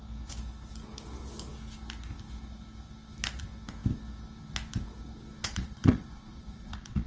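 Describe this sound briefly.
Irregular sharp clicks and light taps of a diamond painting drill pen picking up resin drills and pressing them onto the sticky canvas, over a faint steady hum.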